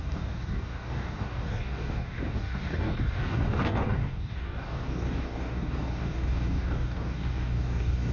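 Snowmobile two-stroke twin engine of a Polaris 850 Pro RMK running steadily, growing louder around three and a half seconds in and again a couple of seconds later.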